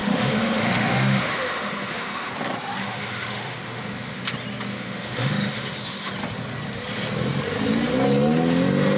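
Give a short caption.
Acura RSX's 2.0-litre four-cylinder engine running steadily at low revs while the car rolls.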